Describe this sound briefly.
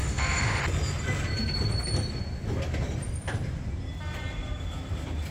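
Freight cars of a CSX welded-rail train rolling slowly past in reverse: a steady low rumble of wheels on rail with scattered thin squeals.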